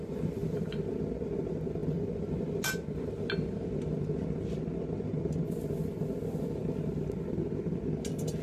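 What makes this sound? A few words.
forge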